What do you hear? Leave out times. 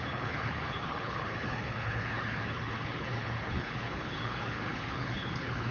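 Steady engine noise of a distant military airplane in flight, a continuous rumble with a low hum.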